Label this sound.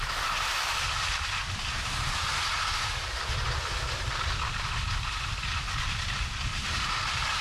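chairlift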